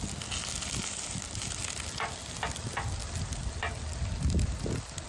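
Achiote-marinated pork frying in lard on a large steel disco griddle, sizzling steadily. Four sharp clicks come a little past halfway as a knife point strikes the griddle while piercing whole chiles, and there is a low thump near the end.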